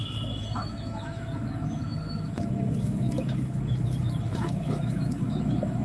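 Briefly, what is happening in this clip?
A wet net rope is drawn out of shallow water by hand and coiled, giving faint dripping and trickling, with birds calling in the background.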